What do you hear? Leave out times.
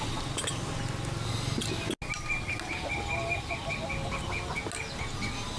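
A metal spoon clicks a few times against a ceramic bowl.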